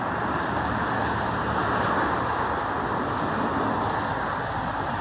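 Steady road traffic noise: a continuous even rush of vehicles on a busy road, with no single vehicle standing out.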